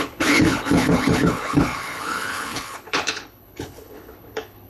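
Cordless drill-driver backing screws out of a wall cabinet: the motor whines for about two and a half seconds with its pitch wavering, and a quick run of about five rattling knocks comes in its first half. A few short clicks and knocks follow near the end.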